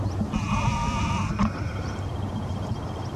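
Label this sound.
ruffed grouse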